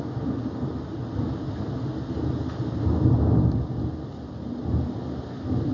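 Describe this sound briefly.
Thunder.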